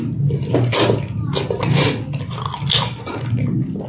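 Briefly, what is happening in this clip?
Close-up chewing of a person eating braised pork belly adobo and rice with his hand, with irregular sharp wet clicks and smacks of the mouth.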